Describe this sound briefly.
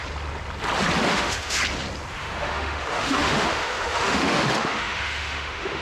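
Small waves breaking and washing up and back over a pebble shingle beach.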